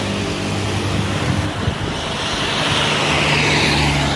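A nearby motor vehicle engine running steadily, with road and wind noise; its note shifts about two seconds in.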